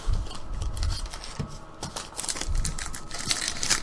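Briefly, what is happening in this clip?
Trading-card pack wrappers and cardboard being handled: repeated rustling and crinkling.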